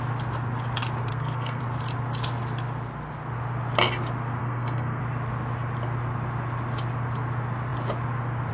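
A few light metallic clinks as a Harley-Davidson Evolution engine cylinder is handled and slid down over its studs onto the crankcase, the sharpest about three and a half seconds in, over a steady low hum.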